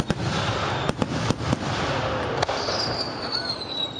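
Fireworks display: aerial shells going off with several sharp bangs over a steady crackle and rumble. From about two and a half seconds in, a long high whistle slides slowly down in pitch.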